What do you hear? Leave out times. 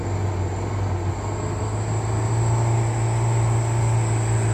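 Truck engines pulling uphill as loaded cargo trucks pass close by, a steady low engine drone.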